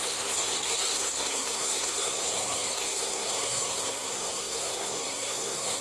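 Magic Bullet personal blender running steadily with its cup held down, blending chopped beets, apple juice and shake powder.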